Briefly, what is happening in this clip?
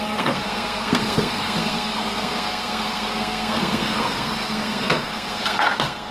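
Excalibur food dehydrator running with a steady fan hum.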